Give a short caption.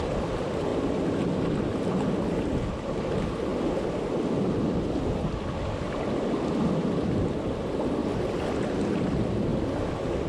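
River water pouring over a low-head dam and churning through the rapids below it: a steady, low rushing of whitewater.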